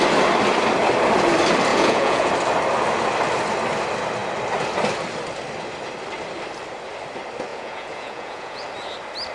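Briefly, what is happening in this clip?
Another electric train on the adjacent track pulling away and receding.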